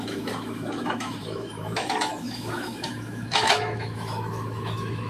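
JCB 3DX backhoe loader's diesel engine running steadily under hydraulic load, with a few sharp metallic clanks from the arm and bucket as it dumps soil and swings back to dig. The loudest clank comes a little past halfway.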